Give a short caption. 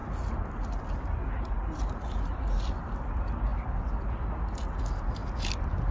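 Fillet knife cutting a striped bass fillet away from the backbone and ribs: irregular small clicks, crackles and scrapes as the blade works along the bones, over a steady low rumble.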